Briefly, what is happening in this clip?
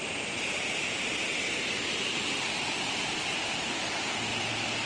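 Steady rush of a waterfall, water cascading over rock ledges and splashing into the pool below.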